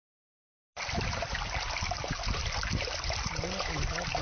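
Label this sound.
stream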